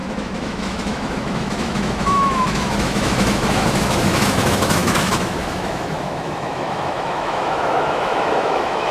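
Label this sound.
steam train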